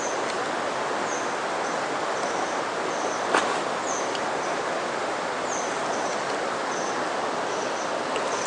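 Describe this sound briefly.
Mountain stream rushing steadily over rocks.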